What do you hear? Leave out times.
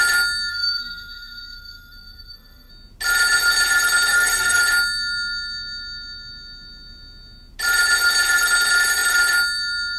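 Old rotary-dial telephone's bell ringing.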